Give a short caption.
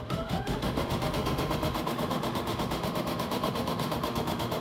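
Brother NS1250E embroidery machine stitching the placement outline and zipper tack-down of an in-the-hoop zippered bag on hooped cutaway stabilizer. A few separate clicks as it starts.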